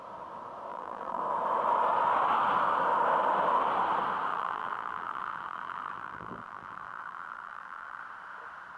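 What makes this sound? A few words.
car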